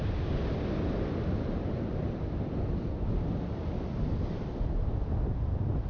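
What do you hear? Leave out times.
Ocean surf breaking and washing over rocks in a steady rush, with wind buffeting the microphone.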